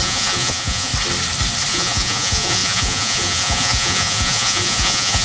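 Half-thawed chicken breast sizzling skin-side down in hot sesame oil in a cast-iron Staub pot: a steady frying hiss.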